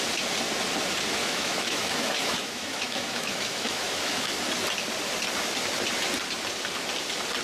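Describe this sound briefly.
Model train running on its track: a model steam locomotive hauling Pullman coaches, wheels rattling with a rapid run of fine clicks over the rail joints and a steady hiss of rolling.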